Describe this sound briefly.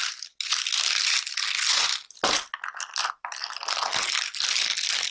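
Plastic bag and paper packaging crinkling and rustling in stop-start bursts as hands pull a bagged power cable out of a camera box.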